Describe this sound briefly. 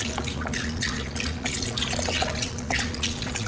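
Chicken broth pouring from a carton into a slow cooker of chicken pieces.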